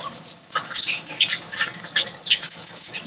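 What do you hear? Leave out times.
Food frying in hot oil in a metal wok, crackling and spitting, with the metal spatula scraping and clacking against the pan.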